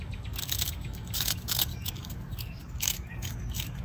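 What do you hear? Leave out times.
An opossum chewing and smacking on its food.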